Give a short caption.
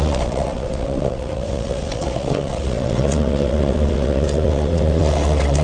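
Land Rover Discovery Td5 five-cylinder turbodiesel with automatic gearbox, heard from inside the cabin as it drives and gathers speed, with road and tyre noise.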